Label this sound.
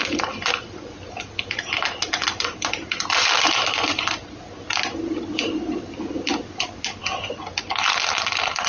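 pen writing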